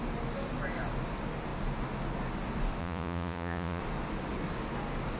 Zuoying Station, Kaohsiung City - Walking through the station
Walking in the station hall, Kaohsiung Mass Rapid Transit
Sony PCM D50+ Soundman OKM II